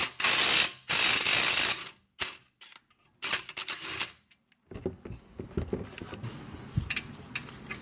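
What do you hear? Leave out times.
Rusty 19 mm brake caliper bracket bolts being broken loose with a socket: scattered metallic clicks.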